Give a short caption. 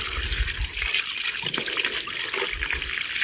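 Spring water pouring from a pipe into a plastic basin of apricots in a steady splashing trickle, with hands washing the fruit in the water.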